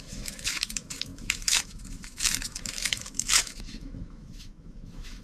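A kitchen knife peeling the dry, papery skin off a red onion: quick crackling and tearing strokes that thin out about three and a half seconds in.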